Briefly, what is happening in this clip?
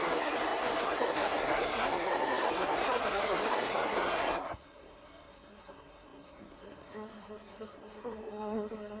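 Rushing water of a shallow, rocky creek.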